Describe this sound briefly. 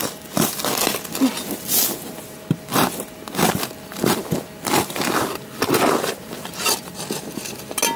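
Metal detector target tone wavering in pitch.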